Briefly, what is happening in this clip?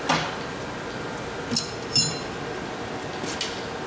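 Thin metal file-bar rails clinking as they are picked up and handled: a knock.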